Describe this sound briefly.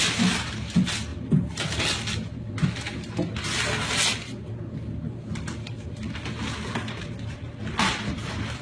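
Gift wrapping paper being torn and crumpled off a box in repeated irregular rips.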